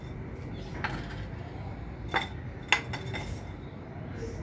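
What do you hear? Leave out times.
Clay flowerpots being handled, knocking and clinking against each other and the tiles.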